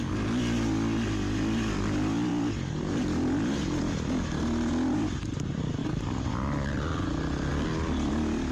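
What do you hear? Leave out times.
Enduro dirt bike engine running loud and continuous, its pitch rising and falling over and over as the throttle is opened and closed.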